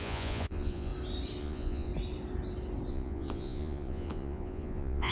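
Soft outdoor hiss, then after a cut a series of short, faint, high chirps from red-vented bulbuls over a low steady hum, with two sharp clicks. Near the end there is a brief, louder rush of noise.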